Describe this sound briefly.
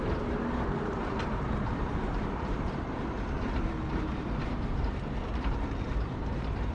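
Steady wind and rolling noise on a bicycle-mounted action camera while riding along a paved cycle path.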